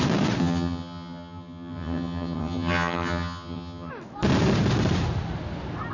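Fireworks shells exploding overhead: three loud bangs, the first right at the start, the next about three seconds in and the last about four and a half seconds in, each dying away within about a second.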